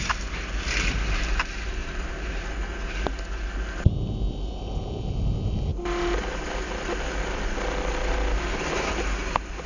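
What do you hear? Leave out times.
K'nex roller coaster running: its small chain-lift motor whirs steadily, with scattered clicks and rattles of plastic parts.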